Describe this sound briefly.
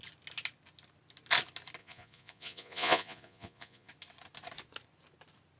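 Foil wrapper of a hockey card pack crinkling and being torn open by hand: a run of irregular crackles and rips.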